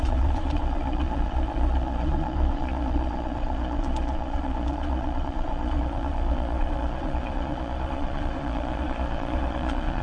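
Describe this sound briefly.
Cessna's propeller piston engine idling at low power during the landing roll-out and taxi, a steady drone. It is heard through the cabin from behind the windshield.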